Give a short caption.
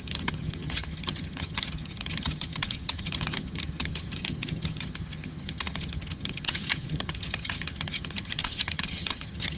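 Wood campfire crackling with irregular pops, while steel tools clink and canvas rustles as they are handled.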